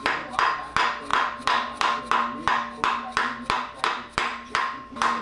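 Hammer strikes on an 11/16-inch socket used as a driver, seating the small pilot ring that the transmission input shaft rides on into the end of a Honda K-series crankshaft. The strikes are steady, about three a second, each with a ringing tone, and they stop near the end.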